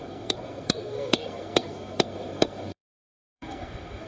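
Hammer driving a tall pole into beach sand: seven sharp strikes, about two a second. The sound then drops out abruptly about three seconds in.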